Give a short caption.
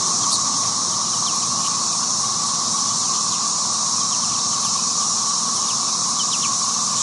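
Steady high-pitched insect drone with a lower steady hum beneath it. Short chirps of American goldfinches at the feeders are scattered over it.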